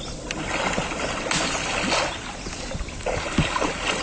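Water sloshing and splashing irregularly as a cluster of mugger crocodiles jostles at the surface, with one sharp click about one and a half seconds in and a faint steady high whine behind.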